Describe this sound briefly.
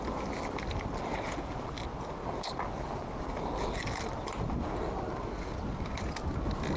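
Low, steady rumble of wind on the microphone and moving water at the water's edge, with a few short sharp clicks and taps from handling the fishing rod and reel.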